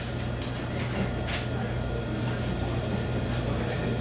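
Steady room noise: a low hum under an even hiss, with a couple of faint short ticks about half a second and one and a half seconds in.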